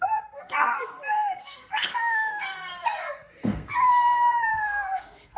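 High-pitched wailing: a run of short cries that fall in pitch, then a long held wail from about three and a half seconds in that slowly sinks before breaking off, with another starting at the end.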